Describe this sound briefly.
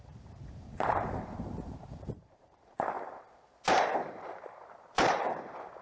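Four shotgun shots.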